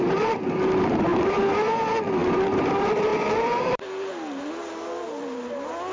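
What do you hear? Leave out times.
Race car engine heard onboard, loud and revving up and down as the car slides over snow.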